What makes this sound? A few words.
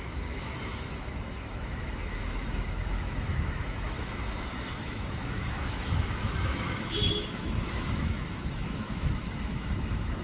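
ambient rumble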